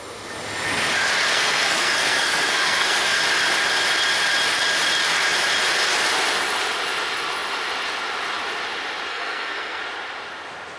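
Eurostar Class 373 high-speed trainset passing at speed: a rushing noise that swells over about a second and a half, holds loud with a high whine for about five seconds, then slowly fades away.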